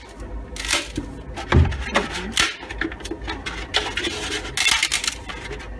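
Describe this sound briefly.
Thin hard helmet outer shell being handled and squeezed by hand: a dozen or so sharp, irregular clicks and knocks.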